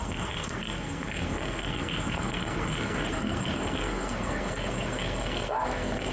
都蘭村, Donghe Township - Frogs and Dogs
Thunder, Frogs sound, Dogs barking, Mountain road at night
Zoom H2n MS+XY
Taitung County, Taiwan, 6 September 2014